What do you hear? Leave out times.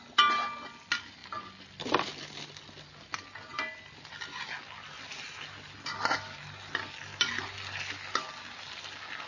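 A metal spatula scrapes and knocks against a wok, each stroke ringing briefly, as chicken is stirred through a sauce thickened with cornstarch slurry.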